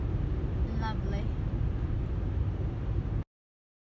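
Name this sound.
car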